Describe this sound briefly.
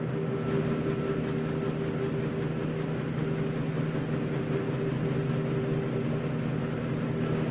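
A small electric motor running with a steady hum: a low drone with a fainter, higher steady tone above it.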